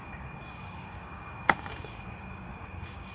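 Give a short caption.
Engine-crane boom and hydraulic bottle jack being fitted together by hand.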